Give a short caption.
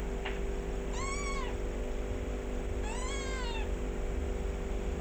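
Small kitten mewing repeatedly.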